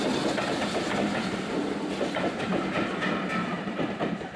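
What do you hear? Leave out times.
A steam locomotive hauling a train of passenger coaches approaches and passes close by. The sound builds steadily to a loud peak.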